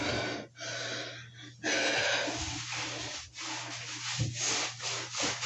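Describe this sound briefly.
Hands scrubbing soap into a dog's wet fur.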